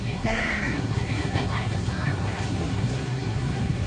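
A person speaking briefly about half a second in, then fainter voices of other people talking, over a steady low rumble.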